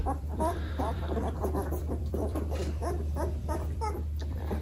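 Two-week-old Labrador puppies whimpering and crying, many short squeaky cries overlapping one another as one pup sets off the others.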